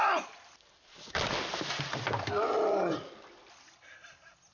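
A man's wordless vocal exclamations: a short one at the start, then a longer, louder groan about one and a half seconds in, fading out before the end.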